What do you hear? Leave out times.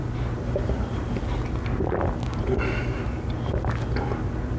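A man sipping beer from a glass and tasting it, with soft mouth and lip sounds and a few small clicks. A steady low hum runs underneath.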